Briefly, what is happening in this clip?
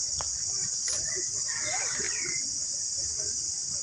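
A steady, high-pitched insect chorus drones without a break.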